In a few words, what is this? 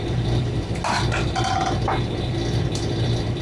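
ladle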